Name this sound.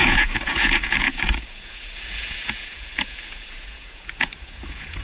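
skis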